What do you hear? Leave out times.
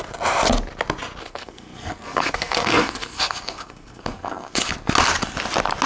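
Plastic wrapping being cut and torn off a sealed trading-card box, with irregular crinkling and crackling and a few sharp snaps.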